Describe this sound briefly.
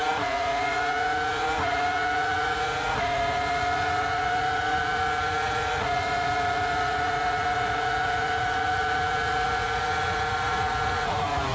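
High-revving race car engine accelerating through quick gear changes, its pitch climbing in steps.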